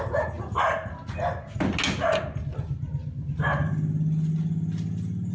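Dog barking several times in quick succession, with one more bark about three and a half seconds in. A low, steady drone runs underneath and carries the second half.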